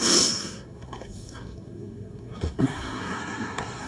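A short breathy rush right at the start, then faint handling noise with a few light ticks and taps as a plastic cup of acrylic paint is turned over on the work table.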